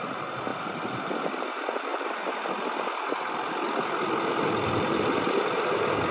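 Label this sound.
truck engine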